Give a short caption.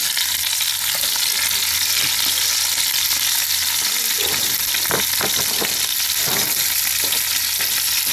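Bacon sizzling steadily in a skillet over a kamado grill.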